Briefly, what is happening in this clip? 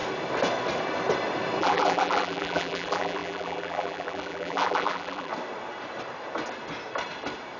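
Passenger train coaches rolling past, their wheels clicking over the rail joints.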